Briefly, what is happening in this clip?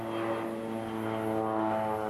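Air Tractor AT-502B crop duster's PT6A turboprop droning at a distance, its pitch falling as it passes, over a steady pulsing chorus of crickets with a few bird chirps.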